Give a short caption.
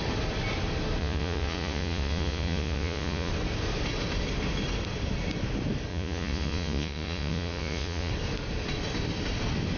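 Coal train's open hopper cars rolling past in a steady rumble of wheels on rail, with the clickety-clack of wheels over rail joints.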